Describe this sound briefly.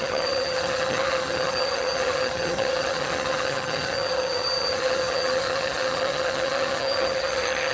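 Bauer UVF-01 water-filtration vacuum cleaner with a 2000 W motor, running steadily: an even rush of air under a constant whine.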